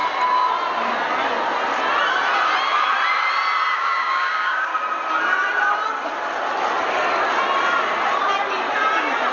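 A crowd cheering and calling out, many high-pitched voices overlapping.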